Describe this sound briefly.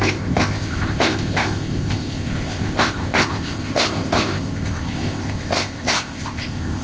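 Freight train of open wagons passing slowly.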